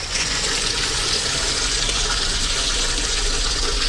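Steady rush of running water from a garden pond's pumped filter system, at an even level throughout.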